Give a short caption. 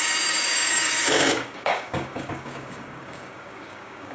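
Cordless drill/driver driving the housing screws into the body cover of a moving-head stage light.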